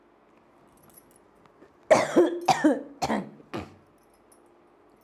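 A person coughing four times in quick succession, the coughs getting shorter and weaker.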